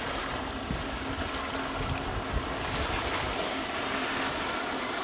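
Mariner 60 hp two-stroke outboard on a small fishing boat running at planing speed, heard faintly as a steady hum over the wash of water and light wind on the microphone.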